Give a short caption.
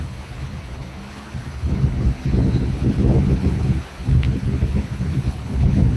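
Torrential rain in a storm, a steady hiss.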